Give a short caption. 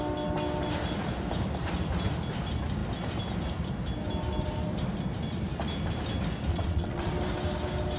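Freight cars rumbling and clattering steadily past a level crossing. Over them, a diesel locomotive's multi-chime air horn sounds the crossing pattern farther up the line.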